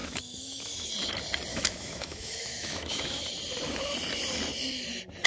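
Wooden toy train cars pushed by hand along wooden track: a steady rolling rush from the wheels, with a few sharp clicks, the loudest about five and a half seconds in.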